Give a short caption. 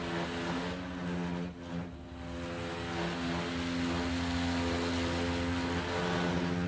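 Zhiyun Crane 2 gimbal's motors, mainly the roll motor on the side, vibrating with a loud, steady buzz while the gimbal runs in inverted (upside-down) mode: a fault of this unit that starts as soon as it is switched to inverted mode.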